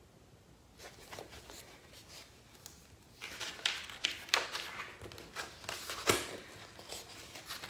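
Soft paper rustles and crisp flicks as the pages of a picture book are turned and handled. They are clustered about a third of the way in to two thirds of the way through.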